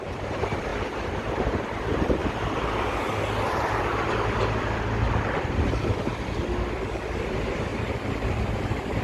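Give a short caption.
Wind buffeting the microphone over a steady low engine rumble, with a few brief sharper noises along the way.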